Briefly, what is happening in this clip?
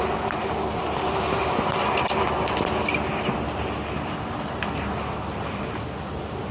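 Insects calling in a steady, high-pitched drone.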